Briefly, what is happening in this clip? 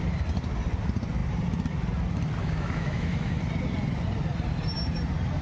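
A group of motorcycles riding past in a line, their engines running together as a steady low rumble.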